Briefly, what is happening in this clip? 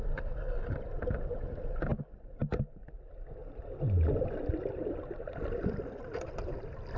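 River water rushing and gurgling, heard underwater during a spearfishing dive, with a steady low hum and a few sharp knocks.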